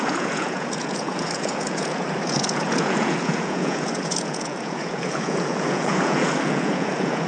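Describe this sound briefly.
Small sea waves washing and lapping in shallow water, with wind on the microphone.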